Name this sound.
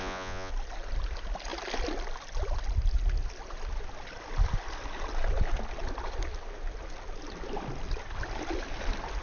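waves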